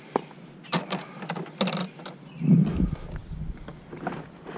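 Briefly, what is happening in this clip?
Irregular knocks, clanks and scrapes of scrap being handled and moved.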